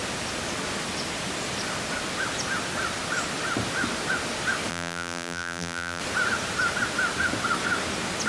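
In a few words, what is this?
animal call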